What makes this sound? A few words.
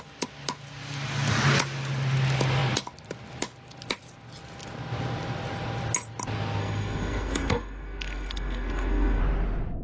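tool strikes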